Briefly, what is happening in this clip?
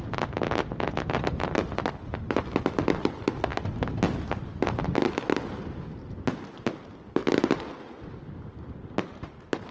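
Aerial fireworks display: a steady run of sharp bangs from bursting shells over a low rumble. Later on, the bursts come in separate clusters of rapid crackling pops.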